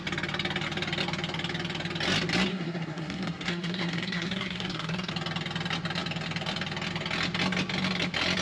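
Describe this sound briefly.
Nissan 720 pickup's carbureted Z24 four-cylinder engine running loud while the truck is driven slowly.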